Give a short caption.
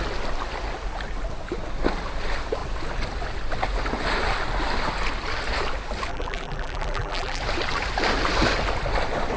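Sea water rushing and splashing along the hull of a moving sailing yacht, with wind on the microphone.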